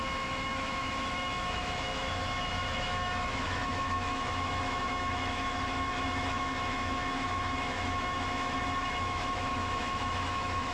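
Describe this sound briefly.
Ingersoll Rand SSR-EPE50 50 hp air-cooled rotary screw air compressor running: a loud, steady mechanical drone with several steady tones over it.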